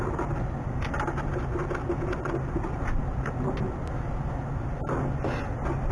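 Small metallic clicks and knocks as a screwdriver takes the screws out of a Honda P28 ECU's metal case and the screws and lid are handled, with a few sharper knocks in the second half, over a steady low hum.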